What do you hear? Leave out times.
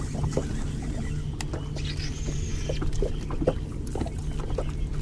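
Steady low hum of a bass boat's bow-mounted electric trolling motor, with water lapping and ticking irregularly against the hull.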